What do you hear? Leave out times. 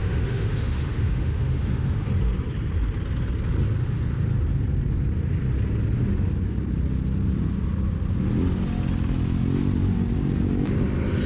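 Steady low rumble of wind on the microphone and road traffic while cycling along a busy road, with cars and motorcycles passing.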